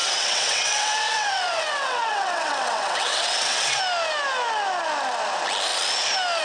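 DeWalt DW682K 600 W biscuit jointer cutting slots in board. Its motor whines at speed and winds down with a falling pitch about half a second in. It is then started twice more, each time revving up quickly, running for about a second and winding down again.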